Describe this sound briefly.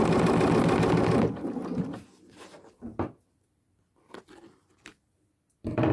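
Bernina sewing machine running fast for free-motion quilting, the needle stitching in a rapid, even rhythm.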